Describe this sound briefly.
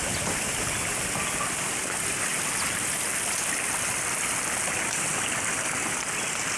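Steady hiss of outdoor noise.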